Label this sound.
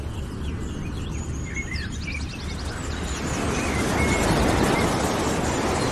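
bird ambience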